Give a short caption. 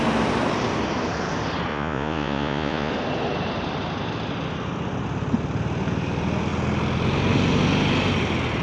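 PAZ Vector Next city bus engine running at a stop amid street traffic.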